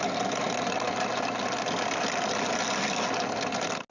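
Bench drill press running steadily, its 3/16-inch bit boring through a plastic knife sheath. The sound cuts off abruptly at the end.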